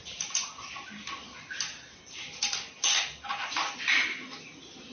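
Clicks and knocks from a folding kick scooter's handlebar and stem clamp being handled while someone tries to open it out, with one sharp knock at the start and scattered lighter clicks after.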